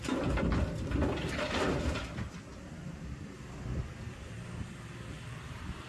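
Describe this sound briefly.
Hitachi Zaxis 470R excavator's diesel engine running steadily under load while a bucketful of rock is dumped into a dump truck's steel bed.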